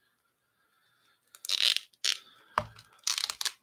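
A white paper mailer being torn open and handled: a run of quick rasping rips and rustles starts about one and a half seconds in, with a short knock in the middle.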